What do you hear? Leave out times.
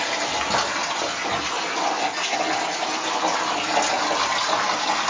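Water running steadily from a pipe.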